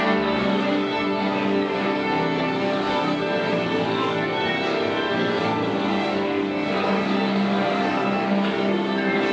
Auditorium Rainier III, Monaco - Orchestra tune up
The Monte-Carlo Philharmonic Orchestra tune up before the start of a show.
Recorded on an Olympus VN8600 internal mics.